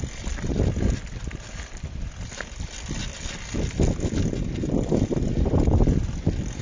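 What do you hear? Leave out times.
Mountain bike moving over a loose dirt and gravel trail, its tyres rolling and crunching, with wind buffeting the microphone in irregular low rumbling surges.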